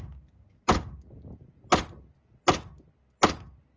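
Glock pistol firing five shots about a second apart, each a sharp crack with a short echo in an indoor range.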